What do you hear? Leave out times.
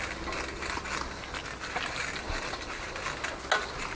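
Bicycle riding along an asphalt path: a steady low rumble of tyres and movement.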